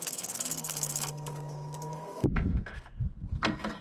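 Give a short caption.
Hand socket ratchet clicking as bolts on the hood latch are turned out.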